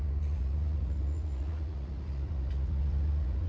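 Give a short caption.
Motor vehicle engine and road noise heard from inside the cab.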